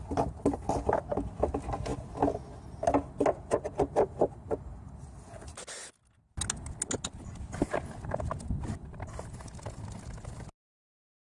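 Hand tools clicking and clinking against metal fasteners while bolts and nuts in an engine bay are tightened, in a run of irregular sharp ticks with a quick flurry in the middle. A brief cut splits the run, which resumes more sparsely and then stops abruptly.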